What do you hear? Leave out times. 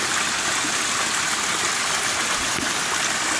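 Water running and splashing over rocks in a small forest stream, a steady rushing.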